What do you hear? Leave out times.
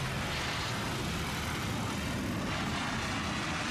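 Turbofan engines of twin-engine jet airliners on final approach and landing.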